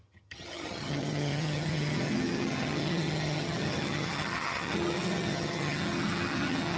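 Hoover Junior 119 upright vacuum cleaner switched on after a couple of small clicks: its motor starts up a little under half a second in, runs up to speed, then runs steadily with a droning hum while the cleaner is pushed over carpet.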